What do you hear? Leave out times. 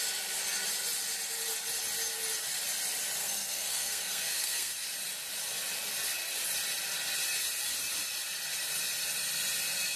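Handheld electric circular saw cutting lengthwise along the edge of a wooden window sash, the motor running steadily under load as the blade chews through the wood.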